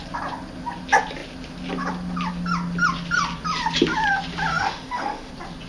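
Mini Australian Shepherd puppies whimpering and yipping in play: a run of short, high cries that fall in pitch, about two or three a second, through the middle of the stretch. A single sharp knock comes about a second in.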